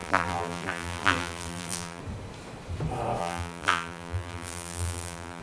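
Chalk tapping and scratching on a blackboard as words are written, in a series of short sharp ticks. A brief hissing rub near the end as part of the chalk writing is wiped off by hand.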